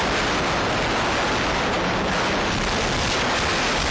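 Wind blasting over a helmet-mounted microphone on a snowmobile moving at speed, with the snowmobile's engine running underneath. Very loud and steady.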